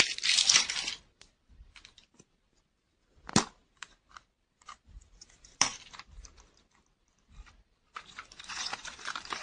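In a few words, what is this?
candy wrapper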